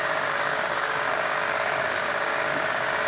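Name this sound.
motor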